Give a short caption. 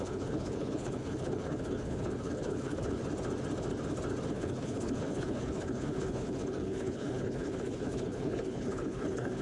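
TEM2UM shunting locomotive's six-cylinder diesel engine running steadily, heard close up inside its engine compartment.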